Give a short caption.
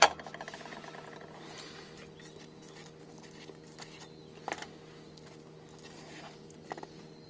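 Dishes and cutlery clinking as someone eats.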